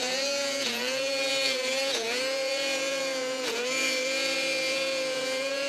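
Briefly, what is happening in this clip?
Snowmobile engine revving hard as the sled climbs a deep-powder slope.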